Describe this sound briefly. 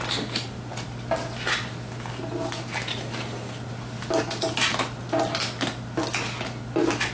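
Pokémon trading cards being picked up off a wooden table and gathered into a stack: faint, irregular taps, slides and rustles of card stock.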